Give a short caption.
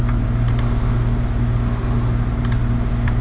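Computer mouse clicking.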